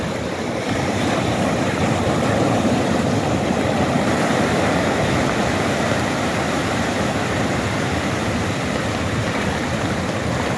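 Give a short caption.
Sea surf breaking and washing up onto a sandy beach.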